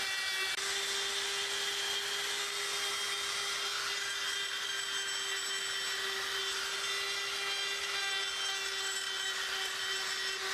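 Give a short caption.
Small high-speed rotary tool with a sanding disc grinding on wood: a steady motor whine over the hiss of abrasive rubbing the wood.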